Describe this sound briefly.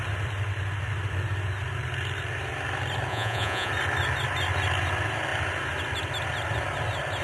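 Steady low electrical hum and hiss from a nest camera's audio feed.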